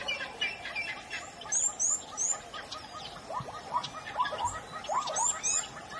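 Several wild birds chirping and whistling, with short high sweeping calls and lower rising and falling whistles, over a faint outdoor background.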